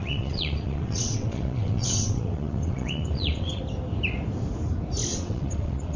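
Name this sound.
baby bird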